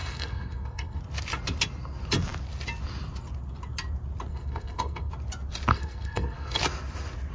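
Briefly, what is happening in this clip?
Metal clicks and scraping as a new front brake pad is slid into the tight new clips of a 2007 Honda Fit's caliper bracket.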